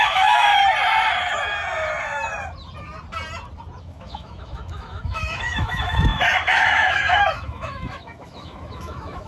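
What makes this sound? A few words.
rooster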